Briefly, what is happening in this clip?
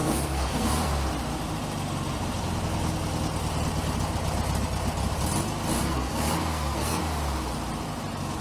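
1964 Volkswagen Beetle's 1500cc air-cooled flat-four idling steadily, warmed up and off the choke, while its idle is being tuned at the carburetor.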